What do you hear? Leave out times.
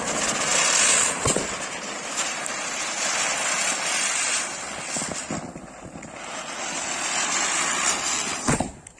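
Two chakri ground-spinner firecrackers hissing loudly as they spin and throw sparks.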